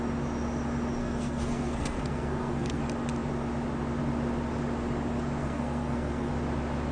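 New York City subway train of R62A cars humming steadily at a station, with a constant low electrical drone and a few light clicks about one and a half to two and a half seconds in.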